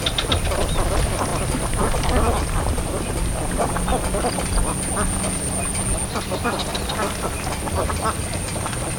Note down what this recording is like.
A recording of duck and bird chatter with sounds of cicadas and rattle used to chase away birds in the background taken on a rice field near Omah Apik.